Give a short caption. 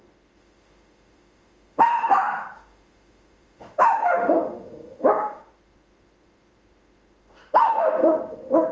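Papillon barking very loud.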